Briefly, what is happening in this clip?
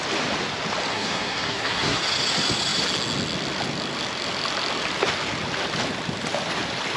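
Strong wind buffeting the microphone: a steady rushing noise with gusty swells.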